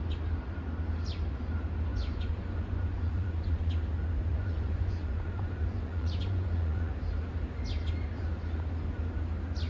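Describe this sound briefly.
Birds chirping outdoors.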